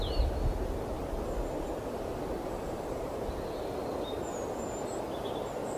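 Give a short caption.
Wild birds giving scattered short, high chirps and trills over a steady rushing background of outdoor noise.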